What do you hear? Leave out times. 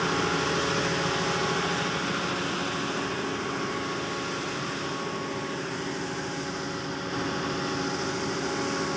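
Laverda 3450 combine harvester running, heard close alongside: a steady engine drone with the whir of its working machinery.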